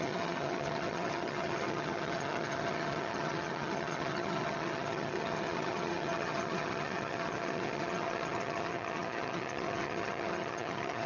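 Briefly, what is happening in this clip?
Kubota rice combine harvester's diesel engine running steadily as the machine crawls on its tracks.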